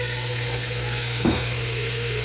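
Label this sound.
faucet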